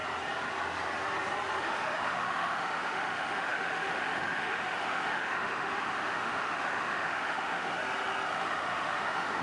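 Small outboard motor running steadily as the boat moves along: a steady drone over a wash of noise, unchanged in pitch.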